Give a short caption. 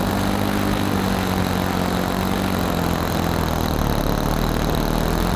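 120-size nitro glow engine of an RC model airplane running at low throttle, heard up close on board with its propeller spinning.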